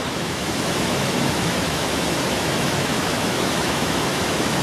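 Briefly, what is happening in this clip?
Steady outdoor rushing noise, wind on the microphone or running water, that jumps in level several times.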